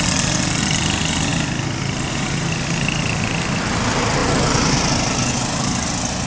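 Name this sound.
vehicle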